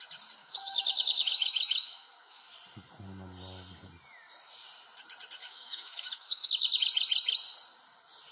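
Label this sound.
bird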